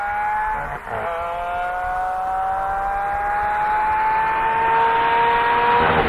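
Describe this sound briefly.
A high-revving car engine accelerating hard, its pitch climbing steadily with brief drops at gear changes.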